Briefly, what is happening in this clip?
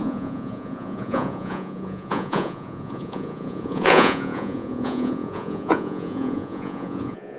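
Clicks and knocks from hands working a fishing rod with fishing pliers: about seven separate sharp ticks.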